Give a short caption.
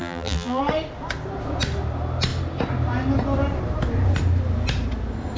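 Butcher's cleaver chopping a goat's head on a wooden chopping block.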